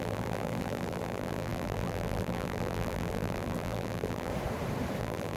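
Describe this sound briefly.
Rushing water of a small mountain river, a steady rush.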